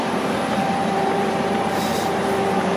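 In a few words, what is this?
machine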